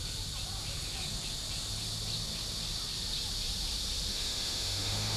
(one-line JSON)
{"title": "Xingfu St., Zhongli Dist. - Next to the park", "date": "2017-07-10 17:35:00", "description": "Cicadas, sound of birds, Traffic sound", "latitude": "24.95", "longitude": "121.24", "altitude": "140", "timezone": "Asia/Taipei"}